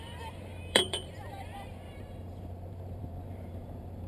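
Sharp, hard clacks of lacrosse gear close to the microphone: one right at the start and two quick ones about a second in, each ringing briefly, with faint voices of players in the distance.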